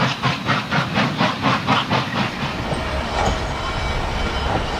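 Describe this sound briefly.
Norfolk and Western 611, a J-class 4-8-4 steam locomotive, working hard.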